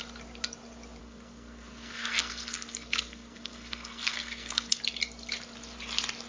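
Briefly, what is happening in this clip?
Brine dripping and splashing back into a glass bowl as handfuls of salted cucumber slices for oiji are squeezed hard by hand, coming in irregular bursts with each squeeze.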